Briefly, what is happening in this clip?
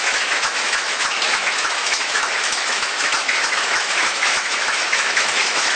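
Concert audience applauding.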